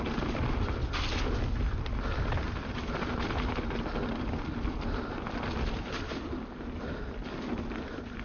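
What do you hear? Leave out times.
Wind buffeting the microphone of a camera on a mountain bike riding down a trail, with the continuous rumble and rattle of the bike over rough ground and frequent small knocks.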